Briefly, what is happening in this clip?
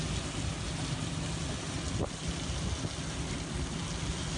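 Steady rain and wet-road hiss with a low steady hum, heard from inside the shell of an Organic Transit ELF velomobile.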